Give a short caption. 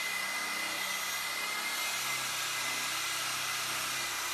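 Corded electric car polisher running steadily, its foam pad worked over a car's painted bonnet; the motor whine wavers slightly in pitch as the load changes.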